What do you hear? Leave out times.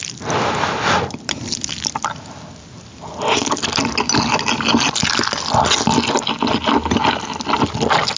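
Close-miked wet mouth sounds of a person eating spicy instant ramen: noodles slurped and chewed with sticky, smacking clicks.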